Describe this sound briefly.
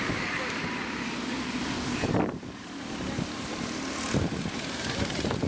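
Go-kart engines running as karts drive around the track, mixed with people's voices.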